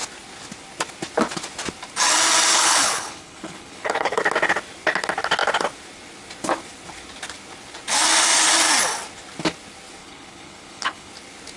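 Small metal engine parts and hand tools clinking and clattering on a wooden work board, with a dense run of rapid clicks in the middle. Twice, a whirring noise lasts about a second and winds down as it ends.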